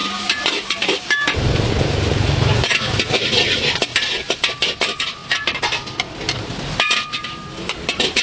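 Metal spatula repeatedly clanking and scraping against an iron wok as flat rice noodles (char koay teow) are stir-fried over a charcoal fire, with sizzling that swells in the middle.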